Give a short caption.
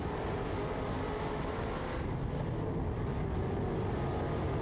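Dirt modified race car's V8 engine heard on board at racing speed, running loud and steady.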